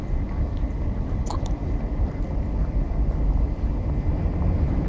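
Wind rumbling on the microphone over faint outdoor street ambience, with a couple of light clicks about one and a half seconds in.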